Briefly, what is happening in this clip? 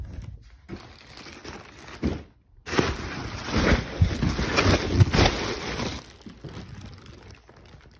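Cardboard shipping box being opened and handled.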